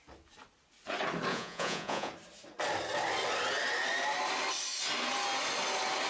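Electric cut-off saw cutting through bamboo, a loud steady whine with grinding noise that starts suddenly about two and a half seconds in. Before it come a few loud knocks and scrapes.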